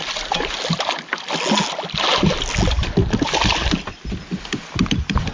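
Hooked smallmouth bass splashing and thrashing at the surface beside the boat as it is fought in, with water sloshing and scattered sharp knocks.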